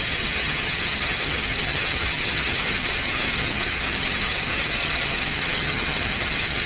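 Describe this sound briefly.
Steady hiss of steam escaping from a standing steam locomotive, with the low running of T class diesel-electric locomotives moving slowly closer underneath.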